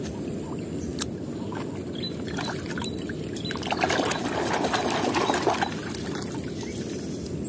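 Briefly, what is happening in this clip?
Shallow muddy water splashing and trickling as toy cars are moved through it by hand.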